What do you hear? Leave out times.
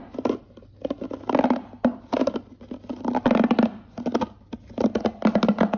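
Plastic pop tube fidget toy being stretched, bent and squashed by hand.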